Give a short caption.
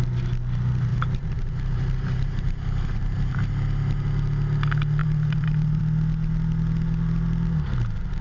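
Motorcycle engine running steadily at cruising speed, heard from the rider's seat.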